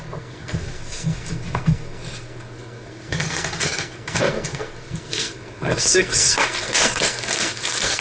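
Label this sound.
trading cards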